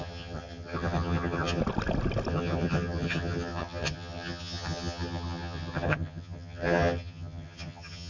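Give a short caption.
Underwater scuba breathing: a diver's regulator with rumbling, gurgling bursts of exhaled bubbles and hiss between them, heard through the camera's waterproof housing.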